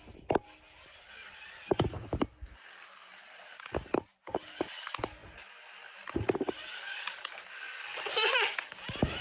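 Toy radio-controlled car running across a wooden floor, a faint steady hiss broken by scattered knocks and clicks. A small child laughs briefly near the end.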